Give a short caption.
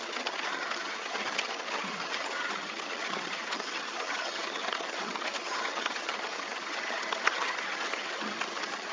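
Rain and water drops falling on wet leaves and branches: a steady patter made of many small ticks.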